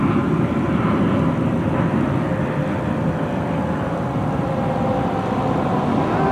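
Steady traffic and engine rumble as a KME fire engine approaches on an emergency response, with a faint siren tone slowly falling in pitch and beginning to rise again near the end.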